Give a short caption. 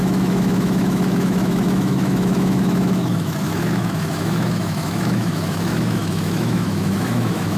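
Supercharged V8 engine of a Holden Gemini drag car idling loudly.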